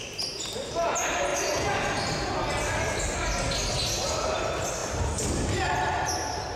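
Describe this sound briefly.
Futsal match in a reverberant sports hall: players shouting to each other while the ball is kicked and bounces on the hard court floor.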